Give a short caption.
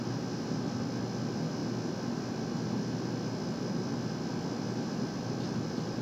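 Steady hiss and low hum of a running fan, unchanging throughout, with no distinct events.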